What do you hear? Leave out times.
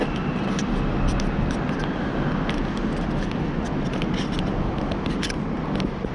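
Riding noise from a Voltron Ezigo 20-inch folding e-bike.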